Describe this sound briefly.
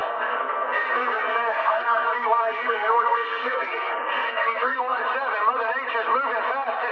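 Galaxy DX 959 CB radio receiving a busy channel 28: garbled, overlapping voices from several stations talking over each other, with whistles and squeals mixed in, in thin band-limited radio audio.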